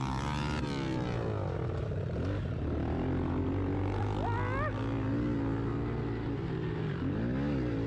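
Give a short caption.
A Honda CRF110's small single-cylinder four-stroke engine running hard, its revs repeatedly rising and falling as the rider accelerates and backs off around the dirt track.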